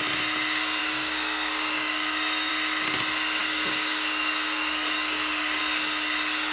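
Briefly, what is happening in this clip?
Electric hand mixer running at a steady speed, its twin wire beaters whirring through cake batter in a glass bowl with a constant motor hum.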